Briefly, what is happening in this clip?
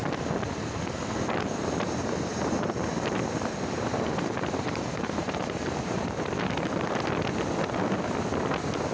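Wind rushing over the microphone of a camera moving along with a group of cyclists, a steady loud noise with scattered small clicks.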